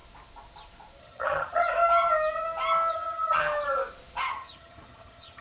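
A rooster crowing once: a long call of about two and a half seconds, stuttering at the start, holding its pitch and then dropping at the end. A short call follows and faint small-bird chirps sound around it.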